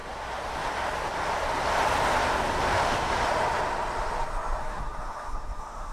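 PKP Intercity PESA Dart electric multiple unit passing at speed: a rush of wheel-on-rail noise that peaks about one and a half to two and a half seconds in, then thins out as the train pulls away. After that a faint steady whine remains, with a low, uneven rumble that grows near the end.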